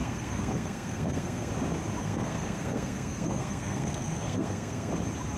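A squad of soldiers marching in step, their boots landing together in a steady cadence of about two steps a second, with wind on the microphone and a steady high-pitched whine.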